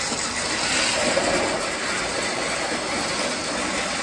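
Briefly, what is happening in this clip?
Battery-powered TrackMaster toy train's motor and gearbox whirring steadily as it pulls its coaches along plastic track, with a light ratcheting rattle.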